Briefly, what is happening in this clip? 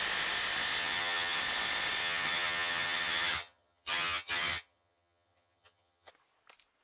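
Cordless rotary hammer drilling into concrete with a masonry bit.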